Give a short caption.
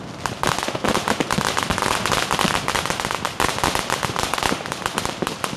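Strings of firecrackers going off on the pavement in a dense, unbroken rattle of sharp cracks.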